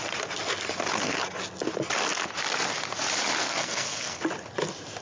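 Packaging crinkling and rustling as it is handled, a dense run of small crackles and clicks, loudest a little past two seconds in.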